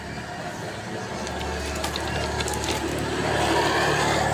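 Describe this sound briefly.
A motor vehicle passing by.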